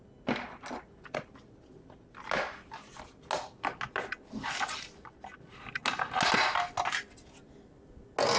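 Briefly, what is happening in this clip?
Bottom cover of a Samsung 900X laptop being pried loose around its edges and lifted off: a long run of short, sharp clicks and snaps.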